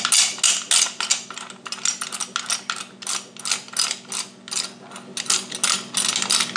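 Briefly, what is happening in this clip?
Rapid ratchet-like clicking as the screw-on front barrel assembly of an APS ASR112 airsoft rifle is twisted off its upper receiver by hand.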